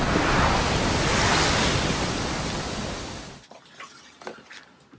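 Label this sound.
noise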